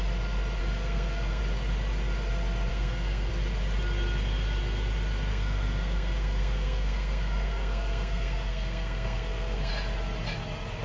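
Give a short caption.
Massey Ferguson tractor engine heard from inside its cab.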